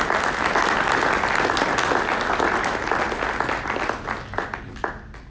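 Audience applauding: dense clapping that thins to a few last claps and stops about five seconds in.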